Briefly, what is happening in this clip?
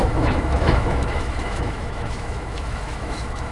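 Running noise of a JR 683 series electric train at speed, heard from inside a passenger car: a steady deep rumble of wheels on rails with irregular clacks and knocks from the track.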